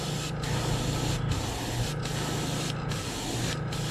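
Gravity-feed airbrush spraying paint onto a small crankbait: a steady hiss with short breaks about once a second, over a low steady hum.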